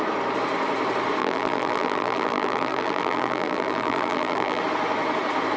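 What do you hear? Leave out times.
Lodge & Shipley engine lathe running under power: a steady mechanical whir with several steady whining tones from the headstock gearing, broken by a few sharp clicks.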